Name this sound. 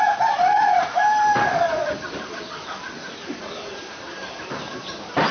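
rooster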